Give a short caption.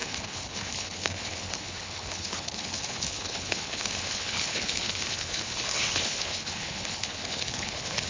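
Pork barbecue skewers sizzling on a charcoal grill: a steady hiss with scattered small pops and crackles from the coals.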